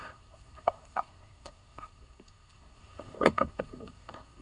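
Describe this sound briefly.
Scattered sharp knocks and clatter of food preparation with utensils.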